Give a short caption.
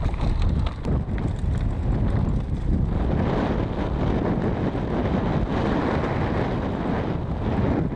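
Wind buffeting the microphone of a camera on a downhill mountain bike at speed. Under it.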